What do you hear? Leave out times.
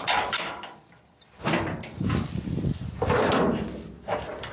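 Metal clanks and rattles as the chained latches on the steel tailgate of a 1944 CMP army truck are unhooked.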